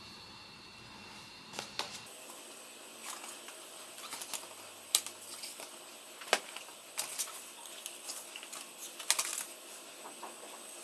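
A small cardboard blind box and its paper insert card handled by hand: scattered taps, clicks and paper rustles, beginning about one and a half seconds in, with one sharper tap near the middle.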